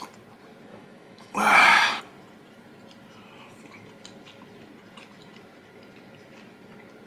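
A man's loud sigh, one breath out of under a second about one and a half seconds in, after a mouthful he has just called the best. Faint small chewing clicks follow.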